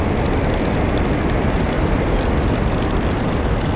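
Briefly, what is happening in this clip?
Steady low noise of a fatbike being ridden over wet, water-covered beach sand, heard through a handlebar-mounted camera: wind on the microphone and the fat tyres on the wet surface.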